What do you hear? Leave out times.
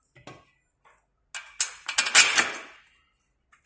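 Small metal parts handled during assembly: hex screws, washers and tools clinking, rattling and scraping in irregular bursts.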